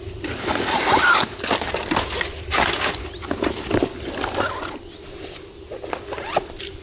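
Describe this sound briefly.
Stiff waterproof fabric of a bicycle pannier rustling and crinkling as its roll-top is handled and rolled shut, with scattered sharp clicks.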